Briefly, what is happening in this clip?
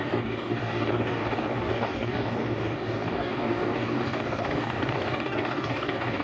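Grey military transport helicopter flying low overhead: steady, loud rotor and turbine engine noise.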